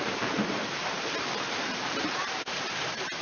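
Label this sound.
rain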